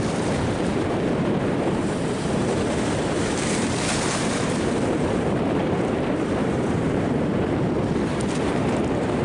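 Choppy sea surf washing and breaking at the shoreline, with wind rushing over the microphone. The hiss brightens briefly about three and a half seconds in.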